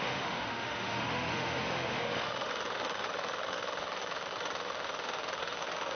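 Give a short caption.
Gas-powered leaf blower's small engine running at speed.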